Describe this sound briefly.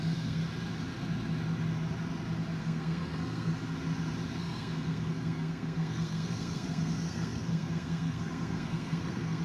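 John Deere combine and the tractor pulling its grain cart running side by side while the combine harvests soybeans and unloads on the go: a steady, unbroken diesel engine hum.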